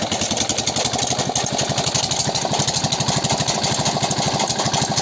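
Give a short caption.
4 hp Swan single-cylinder diesel engine with a large flywheel running steadily at speed after starting, a fast, even knocking beat.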